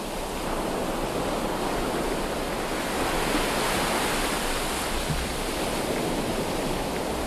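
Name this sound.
water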